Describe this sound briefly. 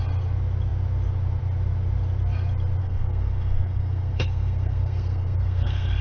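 A steady low hum.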